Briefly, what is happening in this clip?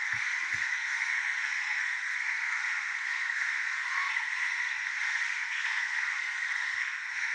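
A dense, steady chorus of many crows cawing together.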